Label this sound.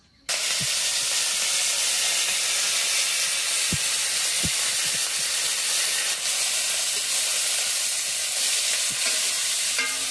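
frying food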